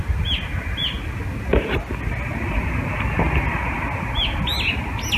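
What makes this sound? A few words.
bird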